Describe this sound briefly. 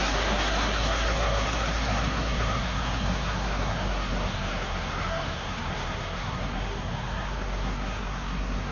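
A heavy engine running steadily at a low, even idle.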